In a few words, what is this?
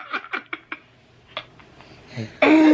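laughter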